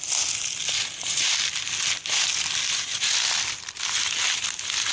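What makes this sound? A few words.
footsteps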